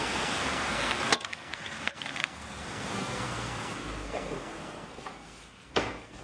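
Street traffic noise heard from a balcony above the road, swelling again midway as a vehicle goes by. A sharp knock comes about a second in and two short knocks near the end, after which the street noise fades.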